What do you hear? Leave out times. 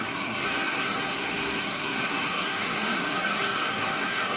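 Stand mixer's electric meat-grinder attachment running steadily under load as it minces raw meat with herbs. It makes an even motor drone with several steady tones and does not change in pitch or level.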